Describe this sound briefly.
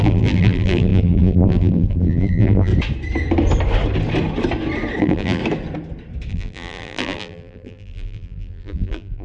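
Q-Catch cattle squeeze chute clanging and rattling, its steel gates and head catch knocking as a cow is held in it and the lever is worked, over a heavy low rumble.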